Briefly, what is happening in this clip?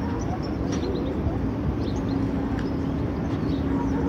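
Quayside outdoor ambience.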